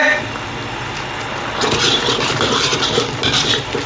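A large metal ladle scraping and clinking against a wok while stirring a sauce that is reducing over high heat. The sound is quiet at first, then busier with separate clinks from about two seconds in.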